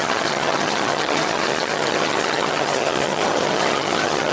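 Steady steam-like hissing from a live steam model railway as a train runs past on the track, with a few faint clicks from the running gear about a second in.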